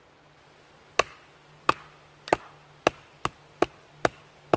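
Batoning: a wooden baton knocking on the spine of a Hultafors OK4 bushcraft knife to drive its blade down through a piece of maple. There are eight sharp knocks, the first about half a second in, coming quicker as it goes.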